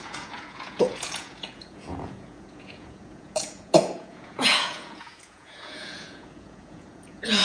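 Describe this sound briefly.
A person coughing and clearing their throat.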